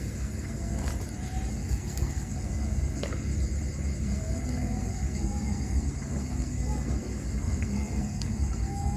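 Crickets chirping steadily at night, a high pulsing trill, over a constant low rumble, with a few faint clicks.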